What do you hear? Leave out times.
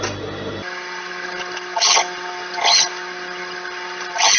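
Hands sliding and smoothing fabric on a sewing-machine table.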